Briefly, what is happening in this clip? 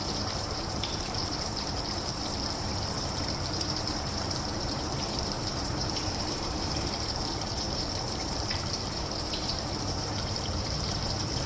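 Hot ghee sizzling with black pepper in a small frying pan on a gas burner: a steady hiss with a few faint ticks.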